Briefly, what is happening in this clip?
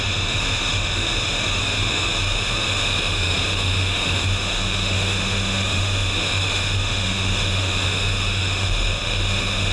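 Ferrari 458 Spider's V8 engine at a steady cruise: a low, even engine drone mixed with wind rushing over a camera mounted on the car's body.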